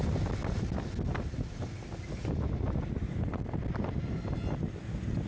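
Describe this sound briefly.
Wind buffeting the microphone in an open-top vintage car on the move, over a low engine and road rumble, with frequent short knocks and rattles.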